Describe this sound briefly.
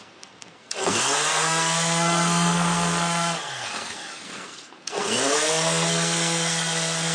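Oxford OXFS-82 electric orbital sander switched on and off several times while held on a block of wood. Each start is a rising motor whine that settles into a steady buzz, and each stop winds down in falling pitch.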